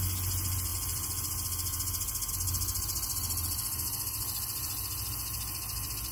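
Steady high insect trilling, as of crickets, over a low rumble.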